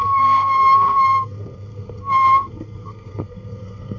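Bicycle brakes squealing with one steady high pitch while the bike rolls over asphalt towing a pet trailer. The squeal stops about one and a half seconds in and comes back briefly at about two and a half seconds, over a low rolling rumble and small rattles from the trailer.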